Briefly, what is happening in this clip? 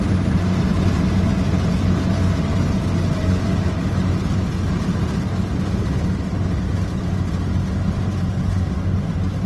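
Kubota combine harvester's diesel engine running steadily as it reaps ripe rice: a deep, even drone that grows slightly fainter as the machine moves away.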